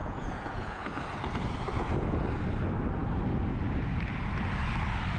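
Wind buffeting the microphone over the noise of cars passing on a bridge road.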